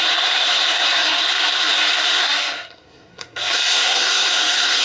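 OLMLMO 8-inch cordless mini electric chainsaw running with no load, its chain whining at full speed and winding down about two and a half seconds in. A second short run spins up a little past three and a half seconds and cuts off near the end, the built-in oiler lubricating the chain as it runs.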